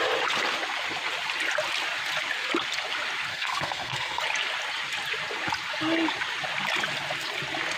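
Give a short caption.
Shallow creek water running over rocks.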